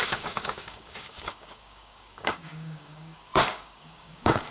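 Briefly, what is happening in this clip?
Foley footsteps.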